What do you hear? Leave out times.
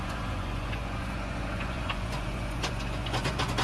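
LS Plus 80 tractor's diesel engine running steadily under front-loader work.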